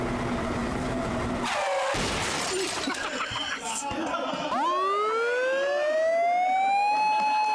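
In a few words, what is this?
siren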